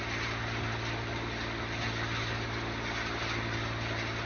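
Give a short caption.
Tractor-driven mini side tokri thresher running steadily while threshing chickpeas. The tractor engine's low drone, with a slow regular throb, sits under a broad rushing machine noise.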